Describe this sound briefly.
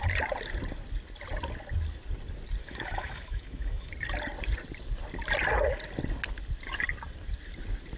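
Water heard through a submerged camera: muffled gurgling and sloshing over a steady low rumble, with scattered dull knocks and swishes.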